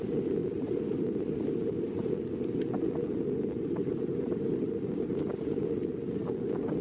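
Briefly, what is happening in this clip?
Wind buffeting the phone's microphone: a loud, steady low rumble that masks almost everything else.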